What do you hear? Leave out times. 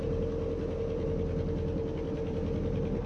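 Outboard motor of a small wooden boat running at a steady cruising speed, a loud even drone with a constant whine.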